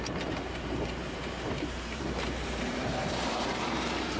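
A car's engine running with a steady low hum under an even rush of noise from inside the cabin, with a few faint clicks. The rush swells briefly near the end.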